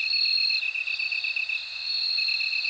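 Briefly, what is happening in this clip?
Bell crickets singing.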